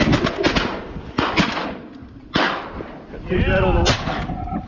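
Shotguns firing at ducks: a quick volley of several shots in the first second, then single shots at intervals, over wind rumble on the microphone. A short wavering call comes shortly before the last shot.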